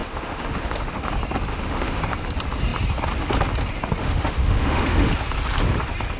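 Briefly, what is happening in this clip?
Mountain bike rolling along a dirt forest trail: tyres crunching over dry leaves and gravel, with many small rattling clicks from the bike, over a steady low rumble of wind and motion on the microphone.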